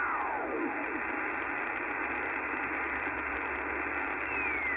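Icom IC-R70 shortwave receiver playing steady band hiss through its speaker while being tuned across an empty 20 m band. A whistle glides down in pitch during the first second, and another does so near the end, as the tuning sweeps past signals.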